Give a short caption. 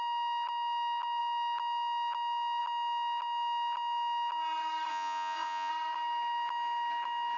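Railway level-crossing warning signal ringing continuously in an even, repeating beat.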